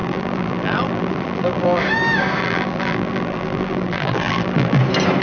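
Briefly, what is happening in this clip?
Caterpillar 420F backhoe loader's diesel engine running under load while it scoops rocks and dirt, with knocks of rock throughout.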